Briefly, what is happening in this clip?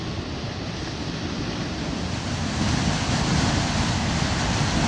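Geyser erupting from its cone.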